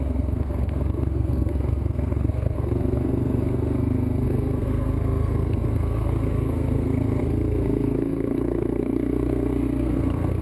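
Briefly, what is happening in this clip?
Trail motorcycle engine running steadily on a rough dirt road, with clatter and scraping from the bike over ruts and stones.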